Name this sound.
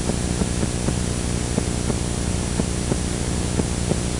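tape hiss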